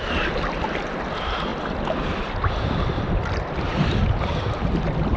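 Wind buffeting the microphone over water lapping and splashing as a gill net is pulled hand over hand out of the sea into a boat.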